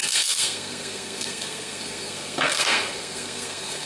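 A table knife scraping the cream filling off an Oreo cookie half held in the palm: two short scrapes, one at the start and one about two and a half seconds in.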